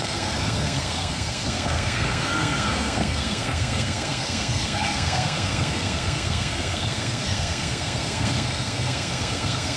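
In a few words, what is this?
outdoor ambience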